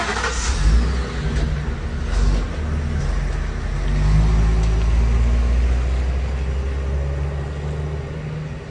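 Motor vehicle engine running, a low rumble that is loudest in the middle and eases off toward the end, with a short hiss right at the start.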